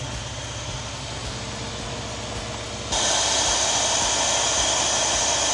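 Moskvich 2140's four-cylinder engine idling steadily with a low, pulsing rumble, just after a first start following 20 years in storage. About two and a half seconds in, a steady hiss joins it.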